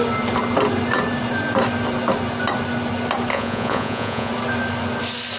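A wooden spatula stirring sliced mushrooms frying in lard in a non-stick pan: about nine sharp clacks of the spatula against the pan over a light sizzle. Near the end, water poured into the hot pan gives a sudden loud hiss.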